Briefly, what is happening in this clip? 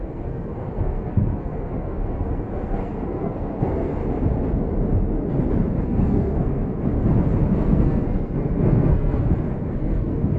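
R62A New York City subway train running: a steady rail rumble.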